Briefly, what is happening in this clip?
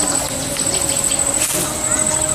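Rural outdoor ambience.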